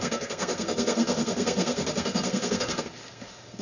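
Colorless blender pencil rubbed firmly back and forth over layered colored pencil on paper: faint, scratchy strokes, several a second. The strokes break off for most of a second near the end, then start again.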